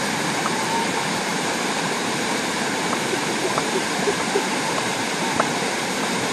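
A steady, even hiss of outdoor background noise, with a few faint, very short chirps or ticks scattered through it.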